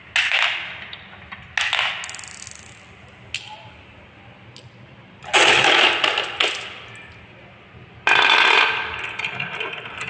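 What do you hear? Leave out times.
Marbles and wooden balls rolling and clattering down the wavy grooves of a wooden marble run, knocking against the wood and each other.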